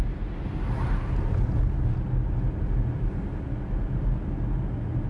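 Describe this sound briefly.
Road and engine noise of a car being driven, heard from inside the cabin as a steady low rumble, with a few brief swells of higher noise.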